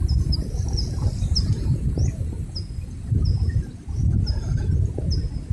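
Low wind rumble gusting on the microphone, with a small bird repeating a short high call over and over, roughly every half second.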